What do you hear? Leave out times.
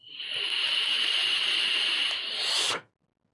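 A few small clicks.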